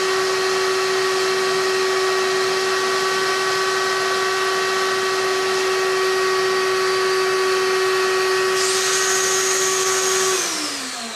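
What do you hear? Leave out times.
Shop vac running and driving the air-turbine Dremel VRT1 vacuum-powered rotary tool while its ball engraver bit engraves steel: a steady whine with several steady higher tones over rushing air noise.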